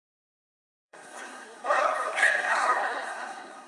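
Silence for about a second, then a dog barking mixed with people talking.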